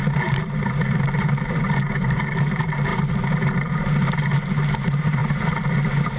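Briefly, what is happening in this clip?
Steel runners of a DN iceboat rumbling over hard ice at high speed, mixed with strong wind on the microphone.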